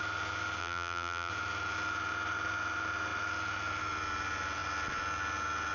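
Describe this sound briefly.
Paramotor engine and propeller running steadily in flight, heard up close on the pilot's rig.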